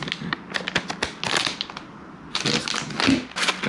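Crinkling and crackling of plastic fishing-lure packaging being handled: a soft-plastic bait bag and a clear plastic clamshell pack. It comes as a string of short rustling bursts with a few sharp clicks, the loudest burst a little before the end.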